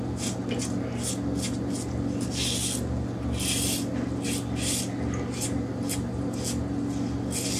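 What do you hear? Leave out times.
Rockwell 6S safety razor with a Gillette Permasharp blade scraping through lathered stubble.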